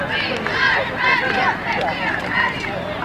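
Many overlapping voices of football players and coaches talking and calling out at once, a steady jumble in which no single speaker stands out.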